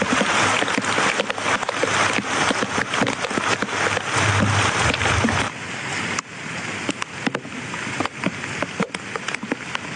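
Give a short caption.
Heavy rain falling on leaves and grass.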